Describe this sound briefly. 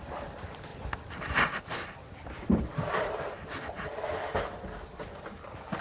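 Cardboard cereal boxes being handled and pushed onto a pantry shelf: rustling and scraping with scattered light knocks.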